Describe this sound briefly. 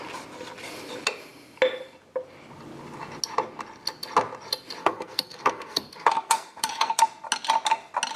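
Socket ratchet clicking in quick runs as bolts are undone on a Harley Sportster, with metal tools and parts clinking between turns.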